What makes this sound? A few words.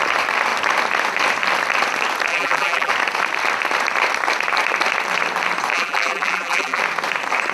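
applause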